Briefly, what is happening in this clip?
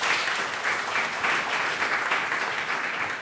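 Audience applauding.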